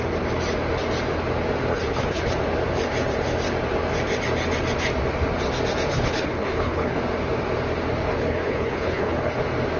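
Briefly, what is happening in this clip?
Hand-held nail file rasping back and forth along the edges of long painted artificial nails, in runs of quick strokes with short pauses between them, over a steady low hum.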